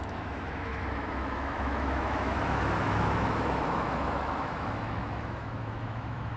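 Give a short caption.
Cars passing on a road, two in turn.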